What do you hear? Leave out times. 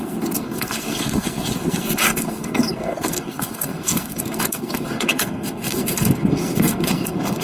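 Scattered sharp metallic clicks and clinks of hand tools on the van's wheel nuts and being handled, over a faint steady low hum.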